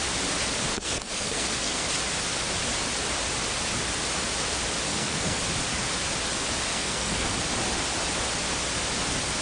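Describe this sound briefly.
Steady hiss with a few brief clicks.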